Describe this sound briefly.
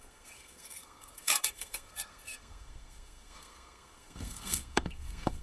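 Sharp, worn edge of a steel bucket trowel cutting fibreglass scrim mesh tape pulled off the roll on a hard work board.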